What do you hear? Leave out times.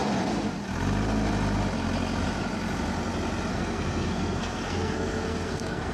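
JCB 3DX backhoe loader's diesel engine running, its speed rising and falling several times as the machine drives and lifts.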